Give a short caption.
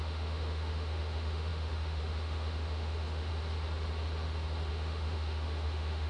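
Forge blower running steadily: an even rush of air over a strong, unchanging low hum, blowing the coal forge that is melting brass in a crucible.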